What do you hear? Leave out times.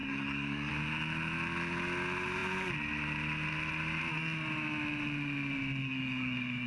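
YCF 125cc four-stroke pit bike engine heard from an onboard camera at racing speed. The revs climb through the gears with a sudden drop at each upshift, and fall away for corners before rising again.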